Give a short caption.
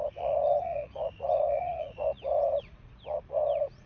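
Spotted doves cooing.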